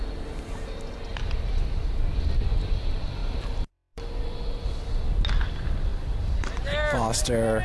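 Low, steady outdoor background rumble on the broadcast microphone, with a few faint clicks and a brief total dropout about three and a half seconds in. A voice starts speaking near the end.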